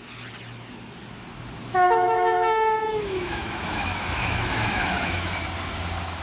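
Class 180 diesel multiple unit sounding its horn once, briefly: two notes, the higher one starting just after the lower, outlasting it and dropping in pitch as it ends. Around it the train runs past with a steady rumble and a high hiss of wheels on rail.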